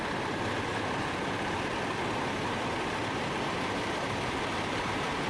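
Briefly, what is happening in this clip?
Parked semi trucks' diesel engines idling, a steady continuous drone.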